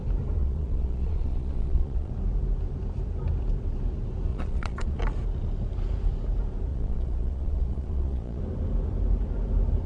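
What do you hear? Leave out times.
Car driving, heard from inside the cabin.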